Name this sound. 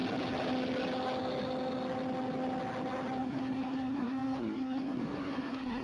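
electric motor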